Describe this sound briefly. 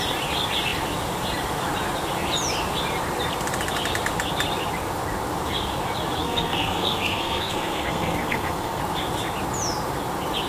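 Small birds chirping and calling on and off against a steady outdoor hiss.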